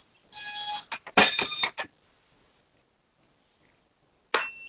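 Quadcopter brushless motors sounding the ESC startup tones as the flight battery is plugged in: three short high-pitched beeps of about half a second each, the sign that the speed controllers have powered up. A single short beep follows about four seconds in.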